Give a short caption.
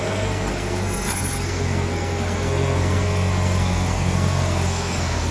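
Bobcat telehandler's diesel engine running steadily as the machine drives up with a loaded bucket.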